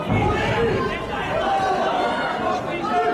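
Crowd in a large hall, many voices chattering and shouting over one another, with a dull thump about half a second in.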